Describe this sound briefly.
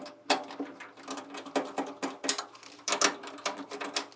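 An 11/32 nut driver turning screws out of the dispenser holder brackets in a steel cabinet.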